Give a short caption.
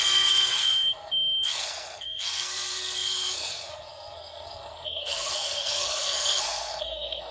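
Double E E568-001 Volvo RC excavator working under remote control.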